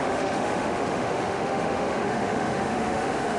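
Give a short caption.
Concrete pole centrifugal spinning machine running: steel pole moulds turning on their drive wheels, a loud, steady mechanical din with a strong midrange hum.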